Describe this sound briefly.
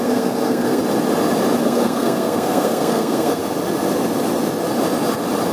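Cabin noise of an Embraer 145 on approach: its rear-mounted Rolls-Royce AE3007 turbofans running steadily, with a low hum and a fainter high tone over the rush.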